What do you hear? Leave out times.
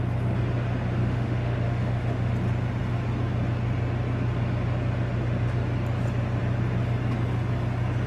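A steady low hum with an even hiss above it.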